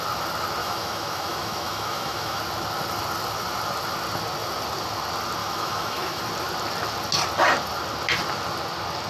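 Pot of pork and onion broth at a boil, giving a steady bubbling hiss while the foam is skimmed off with a ladle. Near the end come a few sharp knocks, as the ladle taps against the pot.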